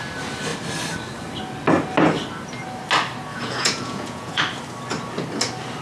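About half a dozen sharp wooden knocks and clacks spread over a few seconds, the loudest near the middle. They come as glued-up boards are knocked together and a bar clamp is fitted to laminate a seat blank.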